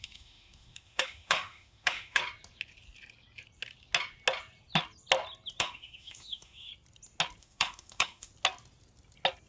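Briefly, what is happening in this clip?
Walnut shells cracking: a stone knocks walnuts against a wooden cutting board and the shells snap apart by hand, in sharp irregular cracks and knocks. Birds chirp steadily in the background.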